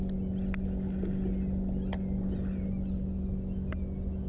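Steady low hum with an uneven low rumble beneath it, broken by three sharp clicks.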